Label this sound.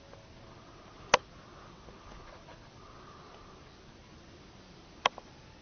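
click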